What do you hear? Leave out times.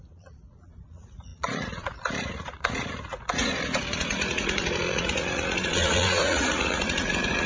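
Stihl two-stroke chainsaw being pull-started.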